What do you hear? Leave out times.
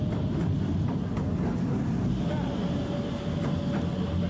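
Vienna U-Bahn trains running along the U4 line: a steady rumble of wheels on rail, with many small clicks. A thin whine comes and goes over it.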